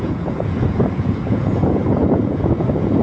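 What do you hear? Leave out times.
Wind buffeting the microphone of a moving motorbike: a loud, steady, gusty rush with the riding noise underneath.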